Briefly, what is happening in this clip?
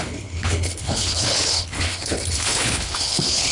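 Handling noises: rustling with a few light clicks and knocks as a document and a cloth are picked up and moved about.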